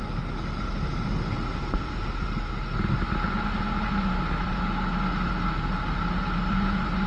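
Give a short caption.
Motorboat under way, its engine running steadily with a constant whine, over wind and water rushing past.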